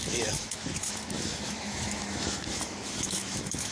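Keys jingling with small metallic clinks as someone walks, over a low steady hum through the middle.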